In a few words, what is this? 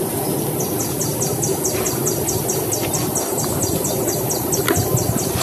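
outdoor ambience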